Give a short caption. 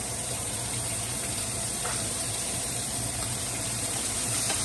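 Sirloin steaks with garlic and rosemary sizzling steadily as they sear in a frying pan, with a few sharp clicks in the latter part.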